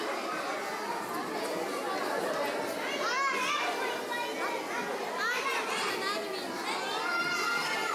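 A group of young children chattering and calling out together, with a few high-pitched shouts standing out about three seconds in and again near six seconds.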